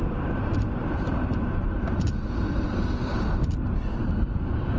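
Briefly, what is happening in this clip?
Steady road and tyre noise of a car driving at highway speed, heard from inside the cabin.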